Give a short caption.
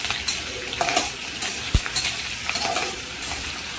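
Green chillies and curry leaves sizzling in hot oil with garlic and fennel seeds in a kadhai. A utensil scrapes and clinks against the pan as they are stirred, in irregular strokes, a few of which ring briefly.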